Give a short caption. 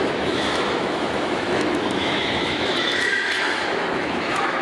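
Steady machinery noise of a CO2 stunning system.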